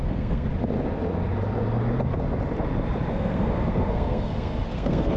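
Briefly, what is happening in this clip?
Steady rush of wind on the microphone and rolling rumble while riding an electric skateboard.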